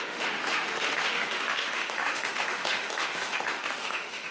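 Audience applauding, many hands clapping densely, easing off slightly near the end.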